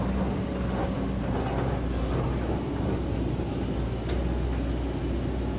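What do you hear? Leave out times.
Kobelco SK200 excavator's diesel engine running steadily while it digs, with sharp knocks and clanks from the bucket and boom striking and shaking out soil.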